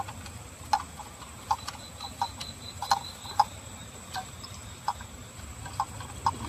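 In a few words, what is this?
spark plug work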